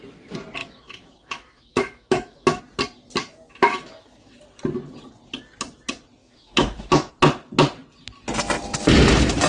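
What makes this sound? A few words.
garden hose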